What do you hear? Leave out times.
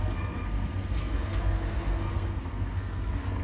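Heavy earthmoving machine's diesel engine running steadily under load with a deep rumble, with scattered sharp metallic clinks and squeaks throughout.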